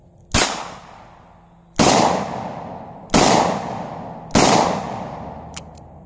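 Four shots from a .45 Colt Charter Arms Bulldog revolver, fired about a second and a half apart, each with a long echo rolling away. A fainter sharp click follows about a second after the last shot.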